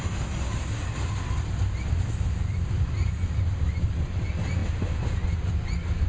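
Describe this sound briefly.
Loaded double-stack container well cars rolling past: a steady heavy rumble of steel wheels on the rails with clatter from the trucks.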